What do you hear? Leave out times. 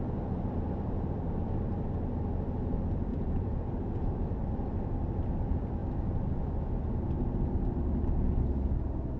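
Cabin sound of a 2005 Mini Cooper S (R53) being driven: its supercharged 1.6-litre four-cylinder engine drones low, its pitch rising and falling several times, over steady road and tyre noise.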